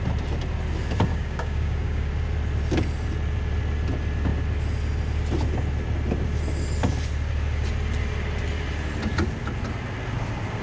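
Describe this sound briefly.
Tow truck's engine running steadily.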